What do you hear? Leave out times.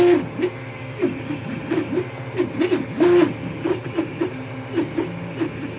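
Creality CR-10S 3D printer's stepper motors whining as the print head moves, in quick short tones that slide up and down in pitch, with three longer, louder held notes, over a steady hum from the printer's fans.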